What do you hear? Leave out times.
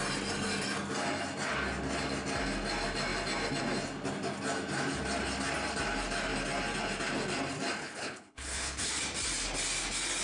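Abrasive rubbing and rasping, as in hand-finishing work on metal. It comes in separate stretches.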